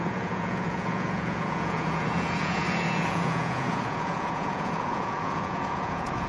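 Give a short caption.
Fire apparatus siren, heard from inside the cab of the responding vehicle.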